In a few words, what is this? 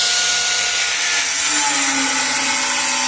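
angle grinder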